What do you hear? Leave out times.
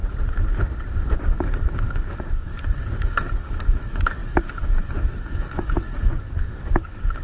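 Mountain bike rolling along a dirt trail: a steady low rumble from the tyres and the rushing air.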